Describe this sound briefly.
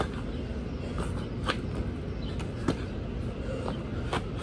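Person doing burpees on grass: irregular short sharp taps and claps as hands and feet hit the ground and the hands meet overhead at the jump, over a steady low outdoor rumble.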